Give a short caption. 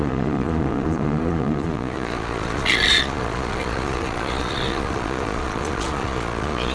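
Steady low rumble of jet engines and rushing air inside an airliner cabin in flight, picked up by a phone's microphone.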